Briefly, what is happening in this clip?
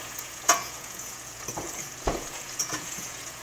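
Sliced onions and green bell peppers sizzling in oil in a stainless steel skillet, with a steady high hiss.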